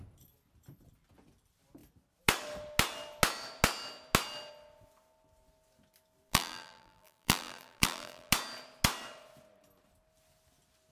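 Ten revolver shots at steel targets, each answered by a bright ringing clang from the struck plate. They come in two quick strings of five, a shot about every half second, with a pause of about two seconds between the strings.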